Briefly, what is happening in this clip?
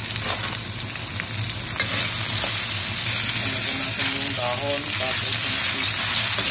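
Food frying in hot cooking oil in a pan, sizzling steadily.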